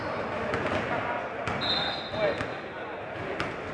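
A basketball bouncing on a sports-hall floor with scattered knocks, amid voices echoing in the hall. A high steady tone lasts about a second and a half, starting about one and a half seconds in.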